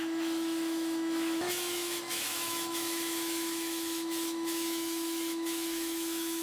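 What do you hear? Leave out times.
Titan Capspray HVLP turbine paint sprayer running with a steady whine and a hiss of air and paint from the spray gun.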